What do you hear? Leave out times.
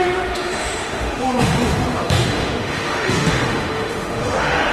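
Futsal game in an echoing sports hall.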